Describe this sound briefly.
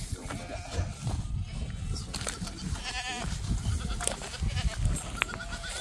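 A flock of goats and sheep bleating, many separate quavering calls one after another, over a steady low rumble.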